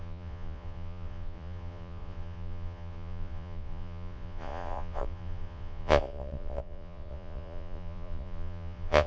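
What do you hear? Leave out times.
Steady wind buffeting on the microphone.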